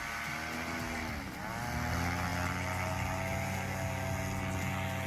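Paramotor engine and propeller running at high power during a takeoff run. The engine note dips about one and a half seconds in, then climbs and holds steady.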